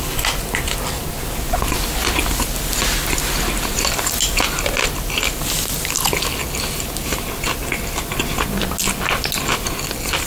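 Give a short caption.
A person chewing and crunching a bite of KFC fried chicken sandwich, its crispy fried coating crackling in short, irregular crunches.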